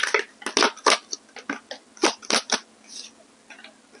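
Tarot cards being handled close to a clip-on mic: a string of about ten sharp, crisp snaps and rustles in the first three seconds, thinning out near the end.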